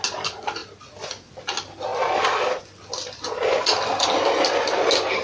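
Long strips of joined Lego bricks scraping and sliding across a wooden floor, with several sharp clicks and taps as they are moved and set down.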